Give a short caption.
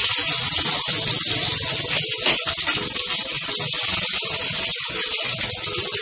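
Stuffed bitter gourds (karela) deep-frying in hot mustard oil in a kadhai: a steady, dense sizzle with scattered fine crackles.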